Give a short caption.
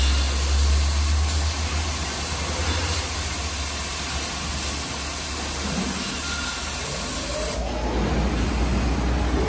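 Fibre laser cutting machine cutting metal plate: a steady hiss of the assist-gas jet over a low machine hum.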